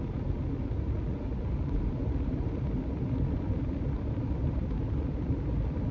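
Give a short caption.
Steady road and engine rumble inside a moving car's cabin.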